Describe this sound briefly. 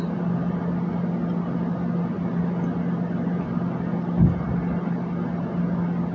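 Steady low mechanical hum from equipment in the room.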